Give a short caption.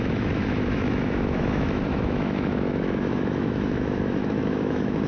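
An engine runs steadily, a continuous low drone.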